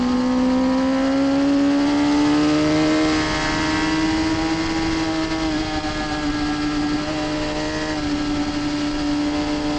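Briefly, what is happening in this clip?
Sport motorcycle engine heard from an onboard camera at track speed, its pitch rising and falling slowly several times as the throttle is worked through a run of corners, over a steady rush of wind.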